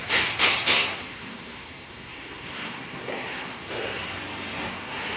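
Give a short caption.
Paint spray gun spraying stain onto a wooden floor.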